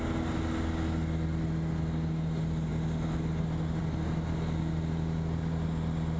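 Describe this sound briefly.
Piper PA-28 single-engine light aircraft's engine and propeller drone, heard inside the cabin in cruise flight.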